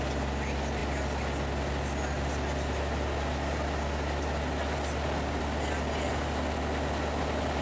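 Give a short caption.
Kenworth truck's diesel engine running steadily under way, heard from inside the cab as a deep, even drone with road noise.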